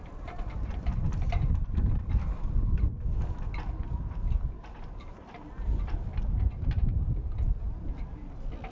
Nabrzeże Beniowskiego, Gdynia, Polska - Ropes striking the mast of a small yacht.
Sunny autumn day in the marina. Moderate wind, wooden platform, walking people, seagulls. Olympus LS11
Gdynia, Poland, 29 October 2016, ~14:00